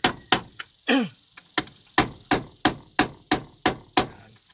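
Light hammer taps driving a battery terminal clamp down onto a car battery post, about three taps a second, with a pause about half a second in and a quick flurry near the end.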